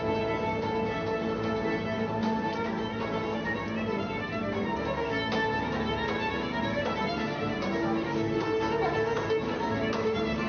Levent metro station, a week of transit, monday morning - Levent metro station, a week of transit, tuesday afternoon
Fading in, fading out... the passage.